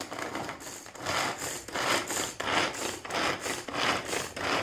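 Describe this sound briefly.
Manual hand chopper chopping onion pieces.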